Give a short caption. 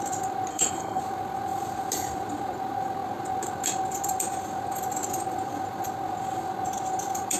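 Fabric scissors cutting through suit cloth to trim the neckline beyond the stitching, with a few sharp clicks of the blades. A steady faint hum runs underneath.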